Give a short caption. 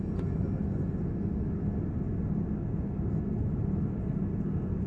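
Steady noise of a Boeing 787-9 airliner.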